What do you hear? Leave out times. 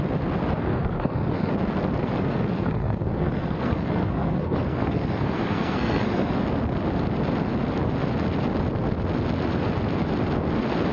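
Steady, loud wind noise on the microphone of a camera carried by a downhill skier moving at speed, with the skis running over groomed snow beneath it.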